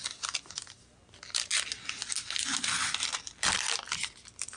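A foil Panini Prizm football card pack being torn open. The wrapper crinkles faintly at first, crackles from about one and a half seconds in, and gives one sharp tear at about three and a half seconds.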